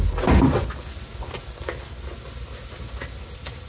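Red vinyl upholstery sheet being handled over a foam-padded board: two short rustling bursts in the first half-second, the second louder, as the sheet is lifted and moved, then faint ticks of handling.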